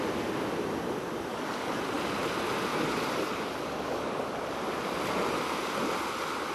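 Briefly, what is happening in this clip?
Small sea waves washing on a rocky breakwater and a shingle beach: a steady surf hiss that swells and eases.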